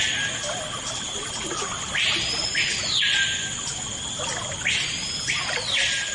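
Wild animal calls: a noisy call that sweeps up, holds high and drops back, about a second long, heard three times a couple of seconds apart. Under it runs a steady high-pitched drone typical of insects.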